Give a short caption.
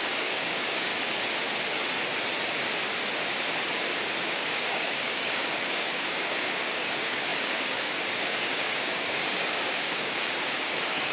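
Whitewater of a river hole churning and rushing with a steady, loud roar.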